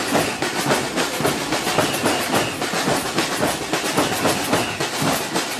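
Marching samba drum band playing on the move: snare drums and bass drums beating a fast, dense, steady rhythm.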